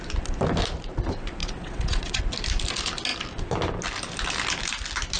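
Plastic blister packaging for small toy figures being handled and opened: irregular crinkles and sharp clicks, with a few louder clicks scattered through.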